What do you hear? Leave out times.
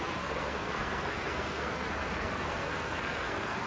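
A stream's flowing water, a steady even hiss.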